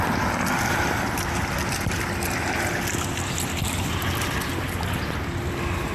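Water from a stone bubbler fountain running down the stone onto a bed of pebbles: a steady wash of water noise, with two brief clicks about one and a half and three and a half seconds in.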